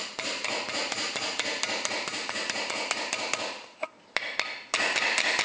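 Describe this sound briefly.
A hammer tapping rapidly on a socket held against a sealed ball bearing, driving the bearing into the steel front wheel hub of a John Deere L130 lawn tractor until it seats. There are two long runs of quick taps with a short pause between them.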